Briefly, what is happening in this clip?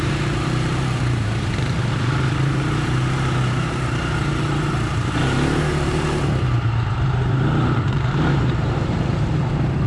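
ATV engine running while riding, its pitch rising and falling continually as the throttle opens and eases.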